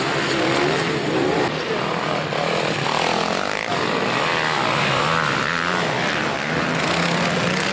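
A pack of motocross bikes racing, several engines revving at once and rising and falling in pitch over one another.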